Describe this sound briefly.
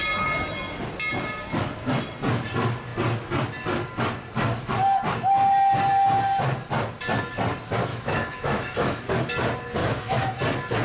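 Tweetsie Railroad steam locomotive passing.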